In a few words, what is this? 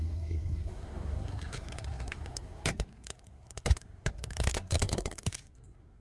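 car tyre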